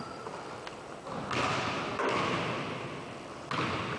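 Basketball striking hard surfaces three times at uneven intervals, the middle thud the loudest, each one echoing at length around a large gymnasium.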